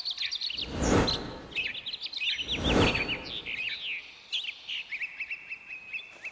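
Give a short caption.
Songbirds chirping and trilling in quick, overlapping calls.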